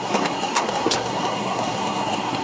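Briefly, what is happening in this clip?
Clicks and knocks of plastic washing-machine parts being handled.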